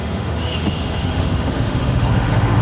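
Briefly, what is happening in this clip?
Street traffic: a motor vehicle's engine running close by.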